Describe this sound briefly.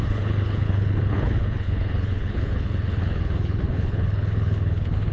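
Honda Rebel 500's parallel-twin engine running steadily at low, even revs as the motorcycle rolls slowly downhill, with road noise over it.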